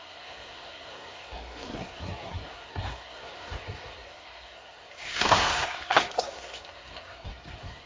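Plastic mesh trays of raw wool locks being lowered into a tub of hot soapy water: faint clicks and knocks of the plastic, then a brief rush of water a little over halfway through as the trays go under.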